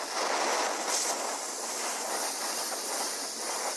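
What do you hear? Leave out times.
Angle grinder grinding the teeth of a steel gear, its motor whine wavering in pitch as the disc bites.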